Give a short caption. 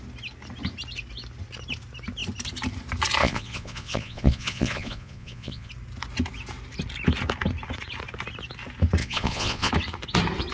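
Young chicks peeping, many short high cheeps overlapping, with light pecking and scratching clicks.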